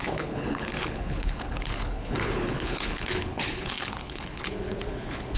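Clear plastic flow-wrap bags around packed wall sockets crinkling and crackling as they are handled and stacked, in many short irregular clicks, over a low steady hum.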